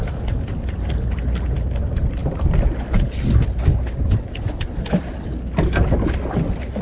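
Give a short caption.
Wind buffeting the microphone over water lapping and slapping against a small fishing boat's hull, with irregular knocks and splashes throughout.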